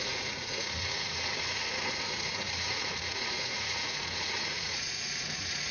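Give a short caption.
Steel frame supports being arc welded to the frame.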